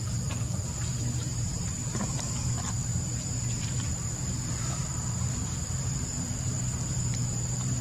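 Steady high-pitched drone of insects, with a low steady hum underneath and a few faint ticks.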